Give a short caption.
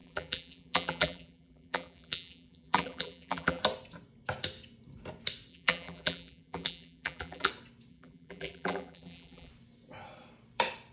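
Eating sounds.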